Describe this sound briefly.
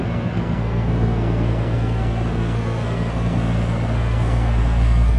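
Heat pump outdoor units running in heat mode on a freezing morning.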